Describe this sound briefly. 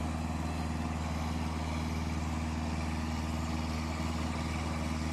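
Ajax Fiori Argo 2000 self-loading concrete mixer's diesel engine running steadily as the machine works its loading bucket into an aggregate pile.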